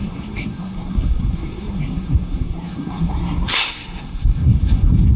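A single airgun shot about three and a half seconds in: one sharp crack, fired at a fish among water hyacinth, under a steady low rumble.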